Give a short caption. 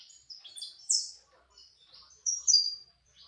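Caged saffron finch (canário-da-terra) singing.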